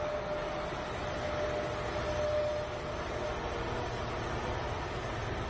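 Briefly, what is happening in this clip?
Twin diesel engines of a BelAZ 75710 giant mining dump truck running with a steady heavy rumble as the truck moves slowly.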